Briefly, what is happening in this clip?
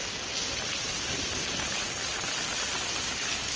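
Heavy rain falling hard, with water pouring off a roof edge and splashing: a dense, steady hiss.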